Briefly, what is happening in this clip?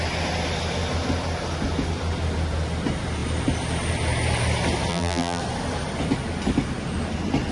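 ScotRail Class 156 Sprinter diesel multiple unit running at the platform.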